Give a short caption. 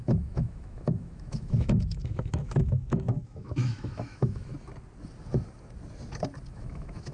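Irregular plastic knocks, bumps and scraping as hands push and work a replacement heater blower motor up into its plastic housing under a Jeep TJ's dashboard.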